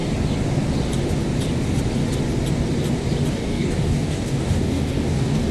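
Knife blade scraping the bared wood of a girdled mango branch, faint irregular scratches over a steady background hiss. This is the step of air layering where the remaining sap is scraped off the ring so that the branch will root.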